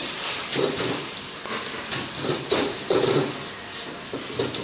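Fried rice with freshly added water spinach sizzling in a hot wok, with a metal ladle scraping and tossing it four or five times.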